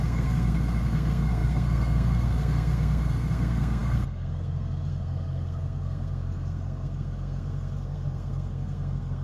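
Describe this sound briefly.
Kubota DC-105X combine harvester's diesel engine running at a steady speed.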